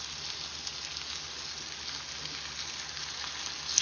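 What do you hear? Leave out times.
Almond-flour-breaded chicken cutlets frying in butter and olive oil in a cast-iron skillet: a steady sizzle with fine crackling.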